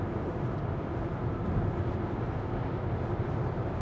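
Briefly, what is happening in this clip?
Steady road and tyre noise inside the cabin of a BMW iX1 electric SUV cruising on a motorway, with no engine note.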